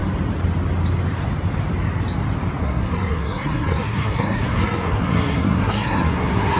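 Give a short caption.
Street traffic noise.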